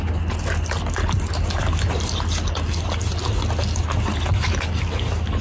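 A Bernese mountain dog puppy licking a wooden plate clean: quick wet tongue smacks and clicks, with a couple of louder knocks.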